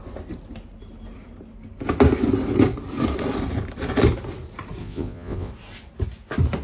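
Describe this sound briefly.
Toy set packaging being handled and torn open: irregular rustling, crinkling and tearing with scattered clicks and knocks of plastic.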